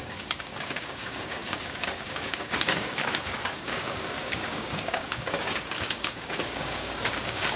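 Dry dog kibble pouring from a bag into a plastic storage bin: a dense, steady rattle of many small clicks.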